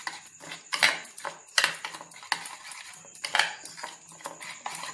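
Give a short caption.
A spoon stirring a thick paste in a ceramic bowl, scraping and clinking against the bowl's sides and bottom in irregular strokes.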